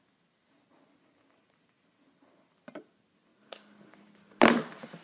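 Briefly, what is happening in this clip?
A handheld lighter being used to light a row of shot glasses: a few faint, scattered clicks and handling sounds over quiet room tone.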